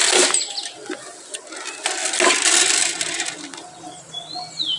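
Hand-held jab planter being thrust into the soil and worked: two sharp clacks at the start and a heavier crunching strike about two and a half seconds in, with smaller knocks after it. A bird chirps in short gliding notes near the end.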